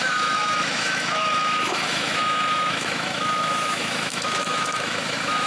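Distant backup alarm beeping, one beep about every second, faint over outdoor background noise.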